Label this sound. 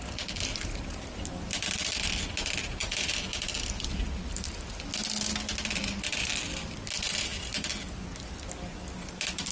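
slime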